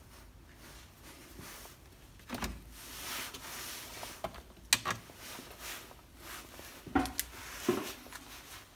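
Paper notebook being handled and its pages leafed through, a soft rustle, with a few sharp light clicks and knocks of small objects on the workbench.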